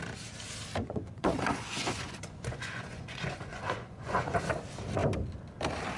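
Sheets of drawing paper rustling and sliding against each other as they are handled and laid on a pile, in irregular rustles with a few sharper taps.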